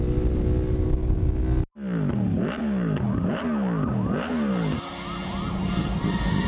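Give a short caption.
KTM 1290 Super Duke GT's V-twin engine, remapped and fitted with an Akrapovič exhaust, running at steady revs.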